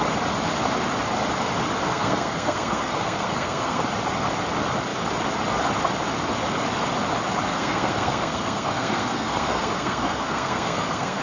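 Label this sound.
waterfall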